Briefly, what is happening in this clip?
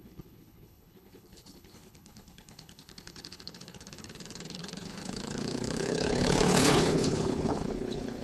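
Honda GL1200 Gold Wing's flat-four engine.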